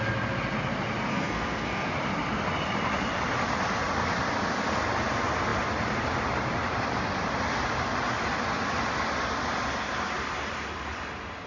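A Korail commuter electric train rolling past at speed, a steady rush of wheel-on-rail noise that fades over the last few seconds. At the start the low engine hum of a passing diesel-hauled train dies away.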